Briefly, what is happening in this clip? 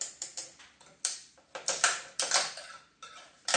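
Irregular clicks and scrapes of a scraper prying LED backlight strips off a TV's sheet-metal back panel, breaking them loose from their double-sided tape.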